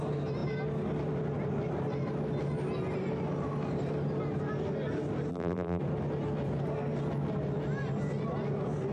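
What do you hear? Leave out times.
Opel Kadett GSi rally car's engine idling steadily, with people talking over it.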